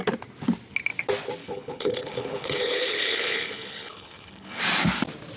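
A plastic screw cap is worked off a jerrycan with a few clicks and knocks. Then dry bird seed is poured into a plastic feeding tray: a loud rushing patter of grains from a little before three seconds in, tailing off.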